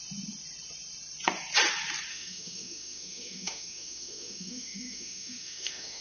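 Steady high-pitched hiss with a few light clicks and taps, the loudest about one and a half seconds in.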